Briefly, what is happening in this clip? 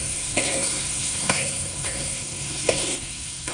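Diced taro frying in hot oil in a wok.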